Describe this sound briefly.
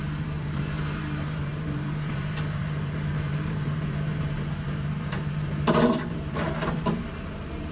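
Komatsu PC300 hydraulic excavator's diesel engine running steadily under load.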